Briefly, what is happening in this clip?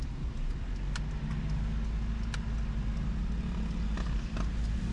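Car engine and road noise heard from inside the cabin while driving slowly: a steady low rumble and hum.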